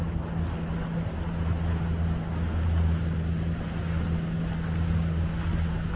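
Small outboard-powered motorboat under way, likely a Tahoe T16: a steady low engine drone with wind and rushing water around the hull.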